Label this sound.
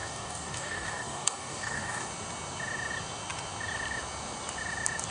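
outdoor ambience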